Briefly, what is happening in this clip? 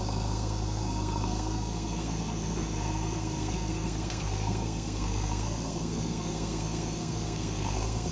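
JCB 3DX backhoe loader's four-cylinder diesel engine running steadily at close range, a constant hum with no break.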